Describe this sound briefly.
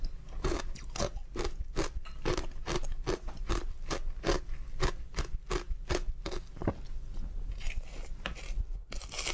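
Hard ice coated in matcha powder being bitten and chewed.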